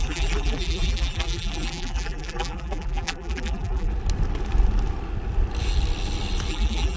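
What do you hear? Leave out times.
Road bike freewheel ticking rapidly while coasting downhill, over a steady wind rumble on the microphone.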